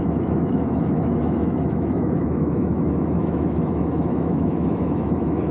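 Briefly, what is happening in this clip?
Steady, loud jet airliner cabin noise in cruise flight: the even rush of the engines and airflow heard from a window seat over the wing.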